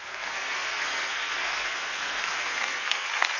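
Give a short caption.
Audience applauding.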